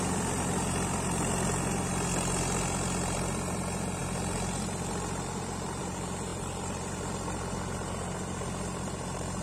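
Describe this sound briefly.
Sonalika 50 RX tractor's three-cylinder diesel engine running steadily as the tractor works through deep mud.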